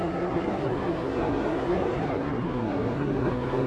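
Falcon 9 first stage's nine Merlin engines at full thrust during ascent, heard from the ground as a steady, deep rumble.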